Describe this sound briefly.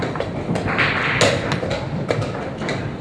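Wooden chess pieces clicking and knocking on a wooden board during a fast blitz move, with the tap of a chess clock button.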